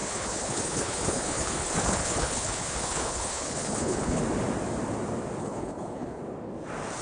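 Wind blowing in a steady rushing hiss, thinning for a moment near the end.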